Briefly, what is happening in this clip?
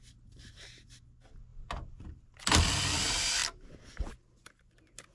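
Hands-on work noise: scattered knocks and clunks.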